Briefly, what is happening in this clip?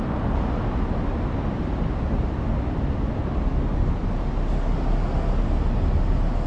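Road traffic along a city street: a steady rumble of cars going by.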